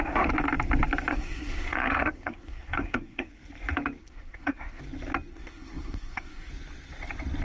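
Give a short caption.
Water rushing and splashing along the hull of a sailboat under sail, with many irregular sharp knocks and clicks.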